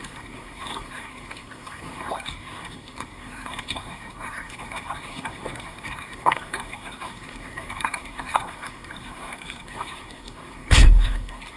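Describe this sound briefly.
Water lapping and splashing along a sea kayak's hull as it is paddled through small chop, a light, uneven patter of drips and slaps.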